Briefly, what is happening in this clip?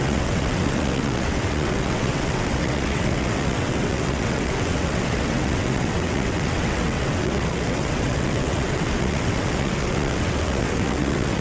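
Cirrus SR22 light aircraft in cruise flight: the engine, propeller and rushing airflow blend into one loud, even noise that holds steady throughout.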